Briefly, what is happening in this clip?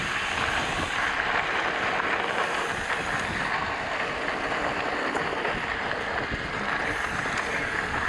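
Mountain bike riding fast over a rough dirt and gravel trail: knobby tyres rolling over loose ground with many small rattles and knocks from the bike, and wind rushing over the action camera's microphone.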